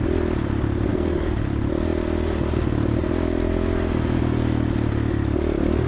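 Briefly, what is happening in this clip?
GPX Moto FSE 250 dirt bike's 250cc engine running under changing throttle while being ridden, with a few sharp clatters from the bike over rough ground.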